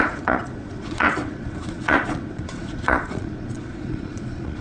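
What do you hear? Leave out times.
Kitchen knife slicing peeled plantains into rounds on a wooden cutting board, each cut ending in a sharp knock of the blade on the board. About eight cuts at an uneven pace.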